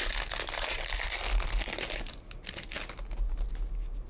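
Wrapper of a Topps WWE trading card pack being torn open and crinkled by hand, a dense crackling for about two seconds. It then drops to a few soft clicks and rustles as the freed stack of cards is handled.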